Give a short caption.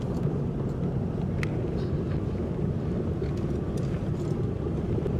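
A car rolling slowly over cobblestones, heard from inside the cabin: a steady low rumble of tyres on the stones, with faint scattered ticks.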